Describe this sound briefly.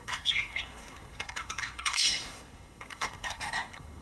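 Budgerigar chirping and squawking in short scattered calls.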